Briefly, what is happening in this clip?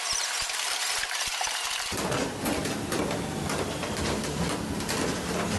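Aircraft assembly hangar ambience.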